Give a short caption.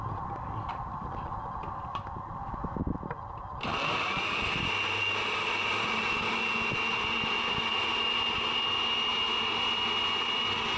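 Oster countertop blender puréeing a watery marinade of onion, tomato and garlic.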